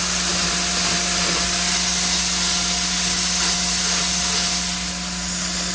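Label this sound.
chainsaw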